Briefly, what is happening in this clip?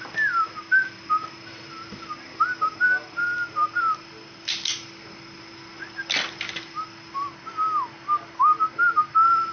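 A person whistling a wavering tune in short notes, in two stretches, over a few sharp clicks of hand tools, including an automatic wire stripper being squeezed. A steady hum runs underneath.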